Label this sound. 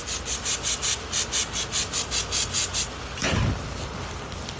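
aerosol spray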